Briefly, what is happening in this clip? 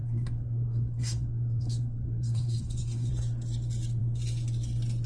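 Cardboard football trading cards sliding and rubbing against each other as a stack is thumbed through.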